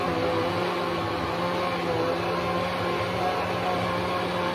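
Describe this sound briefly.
Countertop electric blender running steadily, puréeing tomatoes, fresh pepper, onions and crayfish, with a steady whir.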